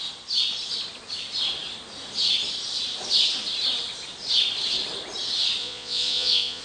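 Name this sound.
cow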